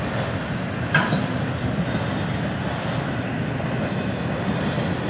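Freight cars rolling past on the rails with a steady rumble of wheels on track and a single knock about a second in. A faint high-pitched wheel squeal starts near the end.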